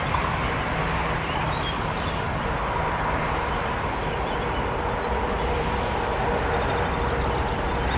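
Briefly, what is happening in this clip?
Jet airliner approaching.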